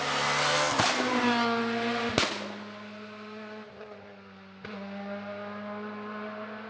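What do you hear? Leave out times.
Renault Clio rally car's engine revving hard and dropping back through a tight bend, with three sharp cracks along the way.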